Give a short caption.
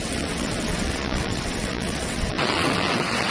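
Heavy storm rain and strong wind making a steady rush of noise.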